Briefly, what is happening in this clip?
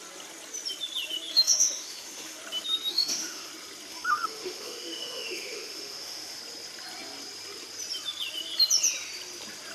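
Forest birds calling.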